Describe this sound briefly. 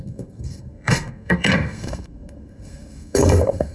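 Kitchen knife cutting cucumber into sticks on a wooden cutting board.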